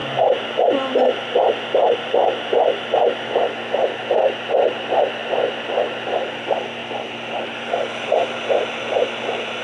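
Fetal heartbeat at 15 weeks through a Sonoline B pocket fetal Doppler's speaker: a rapid, regular pulse at about two and a half beats a second (around 145 beats a minute) over a steady hiss. The beats grow fainter for a couple of seconds past the middle, then come back.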